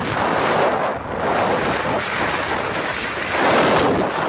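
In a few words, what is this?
wind noise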